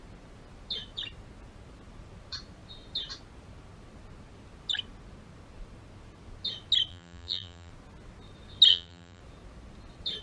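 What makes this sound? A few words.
budgie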